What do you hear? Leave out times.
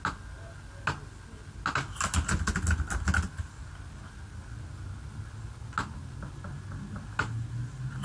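Typing on an ASUS laptop keyboard, faint: a couple of single key taps.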